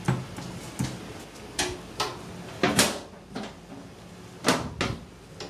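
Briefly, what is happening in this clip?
Scattered knocks and clunks from hands working at a metal fire alarm panel cabinet, about eight at irregular spacing, over a steady low hum.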